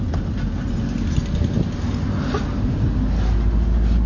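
Car driving, its engine and road noise heard from inside the cabin, with a few light knocks; the low rumble grows louder about three seconds in.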